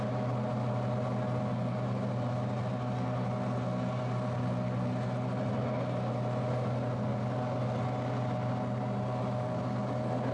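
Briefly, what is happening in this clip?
An engine running steadily at one constant speed, with no revving.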